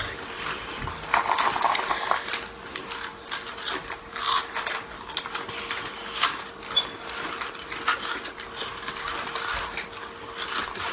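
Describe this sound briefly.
A person's breathy exhales and mouth noises, with scattered light clicks and rustles, over a steady low hum: the sounds of a mouth burning from a very spicy chip.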